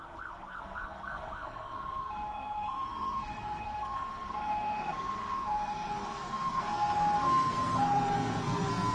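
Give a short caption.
Fire engine sirens on an emergency run. First a fast warbling yelp runs alongside an alternating two-note hi-lo tone.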